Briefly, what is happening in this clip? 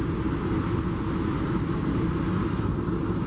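Steady rumble of a Metrolink commuter train rolling along the track, heard from inside the passenger coach: an even running noise with no distinct wheel clicks.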